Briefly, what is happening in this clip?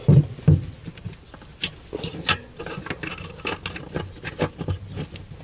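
Plastic wiring-harness connectors and loose wires being handled and plugged in. Scattered sharp clicks and knocks.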